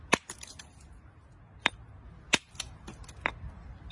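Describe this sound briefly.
Geological pick hammer tapping a rounded stone nodule held in the hand.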